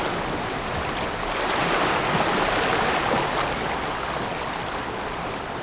Waves and tides, Sound of the waves
Zoom H6+ Rode NT4